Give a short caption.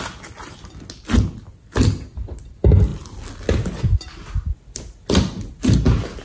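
Hands squeezing and pressing a large mass of glossy slime, which gives off irregular wet pops and clicks in quick clusters, with brief quieter pauses between handfuls.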